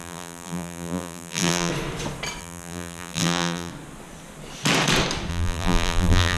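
Airsoft gunfire in a large concrete hall: four single sharp cracks that echo, spaced about two seconds apart, the last two close together. Footsteps on the rubble-strewn floor follow near the end.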